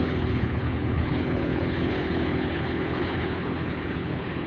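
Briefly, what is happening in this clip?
Steady outdoor traffic noise.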